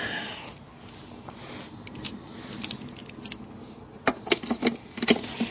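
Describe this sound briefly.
Ratchet screwdriver clicking in quick runs as screws are driven into a plastic air box to fix a mass airflow sensor.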